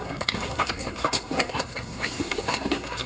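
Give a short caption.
Close-miked wet chewing and lip smacking of a large mouthful of fried cheese ball: many small wet clicks and smacks in quick, irregular succession.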